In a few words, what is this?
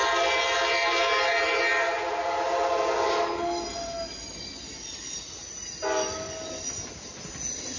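passenger train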